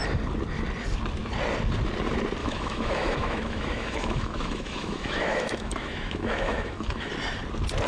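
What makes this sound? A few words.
wind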